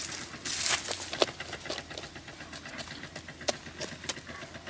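Loose dry soil scraping and crunching as a hole is dug, with a louder rush of falling dirt about half a second in and a few sharp clicks.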